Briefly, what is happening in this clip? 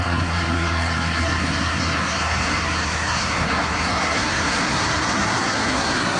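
Road traffic passing.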